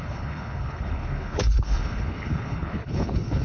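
A gun fired once about one and a half seconds in, a sharp crack followed a fifth of a second later by a second shorter crack, over a steady low background rumble.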